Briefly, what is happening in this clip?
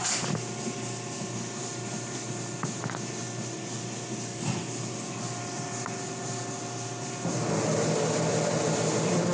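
Automatic car wash machinery heard from inside the car: a steady machine hum with a few short knocks.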